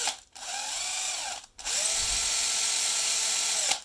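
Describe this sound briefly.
Cordless drill running an SDS masonry bit clamped in its keyless chuck, in four short runs with the motor whine rising as each spins up; the SDS bit wobbles in this ordinary chuck. Before the runs, scattered small clicks of the bit and chuck being handled and tightened.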